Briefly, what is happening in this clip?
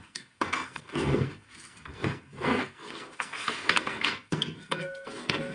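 Steel workshop parts and an angle grinder that is not running, handled and fitted together on a wooden workbench: irregular rubbing and scraping of metal on metal and on wood, with short clinks.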